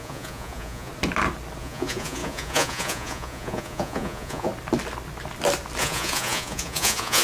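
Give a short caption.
Plastic packaging crinkling and rustling as it is handled, in a string of short, sharp crackles.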